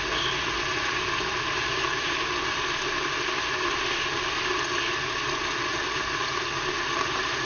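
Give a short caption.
Vegetable filling with a little ground pork sizzling steadily in a lidded wok over the fire.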